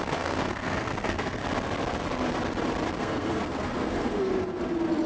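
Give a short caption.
Cabin sound of a 1979 Porsche 930 Turbo at track speed: its turbocharged air-cooled flat-six running under heavy road and wind noise.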